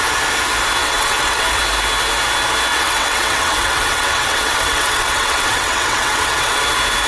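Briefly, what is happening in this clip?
Cordless drill motor running steadily at low speed, winding strands of cut plastic grocery bags into twisted rope. It makes an even whirr with a faint whine, and starts suddenly.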